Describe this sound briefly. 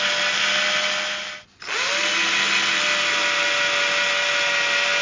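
A handheld electric drill with a 3.5 mm bit runs steadily as it bores holes into a model railway module's ground.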